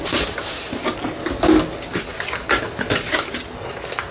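Cardboard software box being handled and opened: the inner white cardboard tray slid out of its sleeve, with soft rustles and scrapes and one louder knock about one and a half seconds in.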